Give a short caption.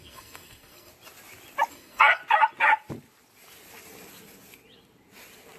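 Mostly low outdoor background with a few scattered faint sounds.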